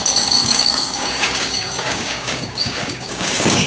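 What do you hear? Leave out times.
Kittens scrambling on and through a fabric cat play tunnel: rustling of the tunnel's nylon, scrabbling paws and soft knocks, in a rapid, irregular stream.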